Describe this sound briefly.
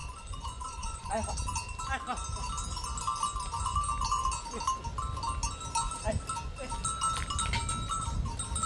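Animal calls over steady ringing tones and a constant low rumble.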